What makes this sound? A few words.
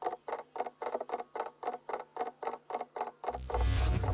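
clock ticking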